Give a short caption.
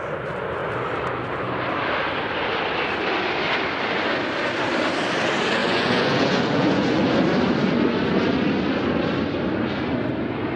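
A formation of Snowbirds CT-114 Tutor jets flying overhead.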